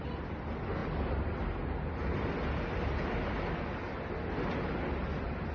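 Loud, continuous rumbling din that swells a little about halfway through: a container ship's hull grinding into steel gantry cranes and bringing one down, mixed with the churning of its wake.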